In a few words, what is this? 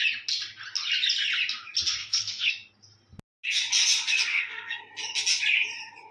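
budgerigar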